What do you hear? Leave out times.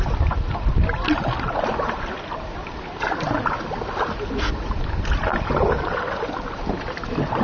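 Wind on the microphone and water lapping around a small paddled boat on a lake, with a few sharp knocks.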